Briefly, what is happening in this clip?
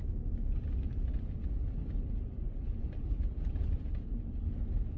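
Vehicle driving on a gravel road: a steady low rumble of tyres and running gear, with scattered faint ticks through it.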